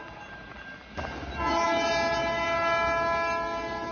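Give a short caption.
Train horn blasts at a level crossing, in two spliced clips: a first blast.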